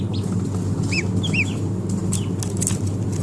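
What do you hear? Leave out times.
Ducklings peeping: many short, high chirps scattered throughout, over a steady low hum.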